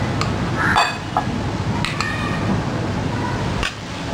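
A few light clinks of glass on glass as a glass bowl of thick red chilli masala paste is tipped and scraped onto chicken pieces on a glass plate, the loudest about a second in.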